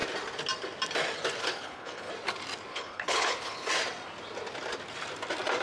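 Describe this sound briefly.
Shiny plastic sheeting crinkling and rustling as it is handled and bound with thin wire.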